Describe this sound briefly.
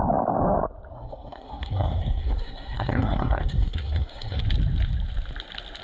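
Muffled water sloshing and gurgling heard through an underwater camera housing as a freediver swims just below the surface, in uneven low surges.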